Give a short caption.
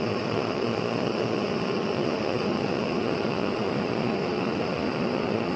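The San Francisco cable car system's winding machinery running: large grooved sheaves and their electric drive turning the hauling cables. A loud, steady mechanical hum and whir that never changes.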